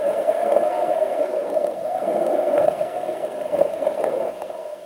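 Car driving sound sped up by the time lapse into a steady droning whine that wavers and glides in pitch. It fades down near the end.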